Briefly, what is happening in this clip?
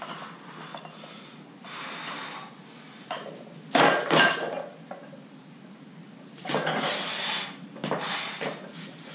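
A heavy clean and jerk with a loaded barbell of 215 lb.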